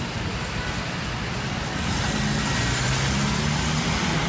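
Street traffic: a motor vehicle's engine running close by, its low hum growing louder from about two seconds in over the general traffic noise.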